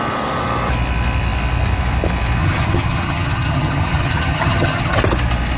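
A machine starts up about a second in and runs with a low, steady hum that pulses quickly and evenly. A few sharp clicks sound over it, the loudest about five seconds in.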